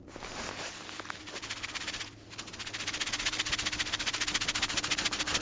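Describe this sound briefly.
Irregular crinkling and crackling close to the microphone.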